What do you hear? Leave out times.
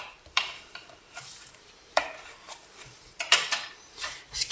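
Paper and card being handled and pressed down by hand on a plastic cutting mat.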